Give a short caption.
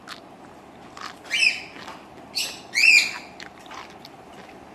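A person chewing fresh raw seaweed: soft wet crunching and many small mouth clicks.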